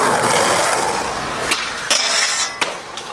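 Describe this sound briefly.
Skateboard wheels rolling on pavement, with sharp clacks and knocks of the board hitting the ground.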